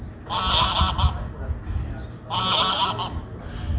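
Geese honking: two loud, pitched honking calls about two seconds apart.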